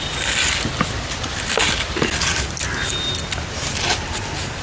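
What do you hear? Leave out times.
Chickens clucking and a rooster crowing, mixed with the sharp clicks and scrapes of a blade cutting peeled taro corms.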